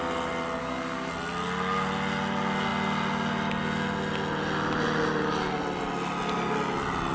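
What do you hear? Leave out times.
Paramotor's two-stroke engine and propeller droning steadily as the powered paraglider flies overhead.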